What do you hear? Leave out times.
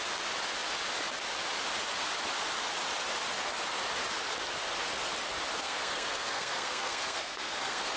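Steady rush of a forest creek's flowing water.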